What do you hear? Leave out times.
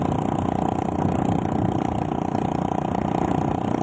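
Motorcycle engine running steadily while riding at cruising speed, with a steady rush of wind and road noise.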